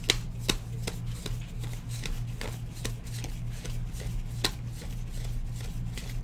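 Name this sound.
trading cards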